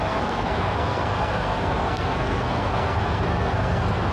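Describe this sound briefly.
Steady rush of water flowing below a dam.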